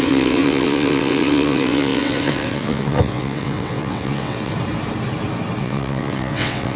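Ninja AF161 Max XL air fryer running, its fan giving a steady whir with a low hum that fades out about two and a half seconds in. A single sharp knock comes just after the hum fades.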